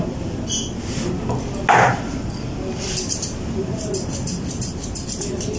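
Grooming scissors snipping through a cat's fur, with a quick run of crisp snips over the second half. A single sharp knock a little after one and a half seconds in is the loudest sound.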